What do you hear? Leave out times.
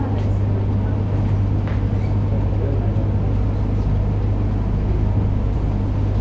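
A steady low hum with faint, indistinct voices of people in the background and a few light clicks.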